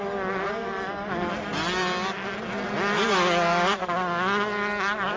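Motocross bike engine running hard, its pitch repeatedly rising and falling as the throttle opens and closes.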